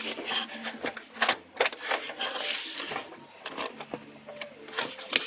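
Irregular clicking, rattling and scraping from the plastic and metal mechanism of an opened Brother DCP-T310 inkjet printer, with a few sharp clicks about a second in and again near the end.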